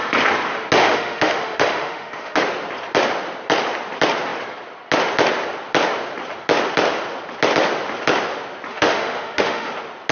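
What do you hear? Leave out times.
Aerial fireworks display.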